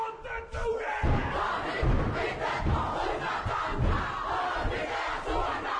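Kapa haka group performing a haka: many men's and women's voices shouting and chanting in unison, with heavy rhythmic thumps of stamping feet about twice a second. The voices drop briefly in the first second before the full chant and stamping come back in.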